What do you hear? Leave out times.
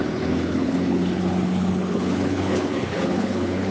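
Nissan Skyline R32's RB25DET turbocharged straight-six engine driving the car through a smoky drift, tyres screeching on the tarmac.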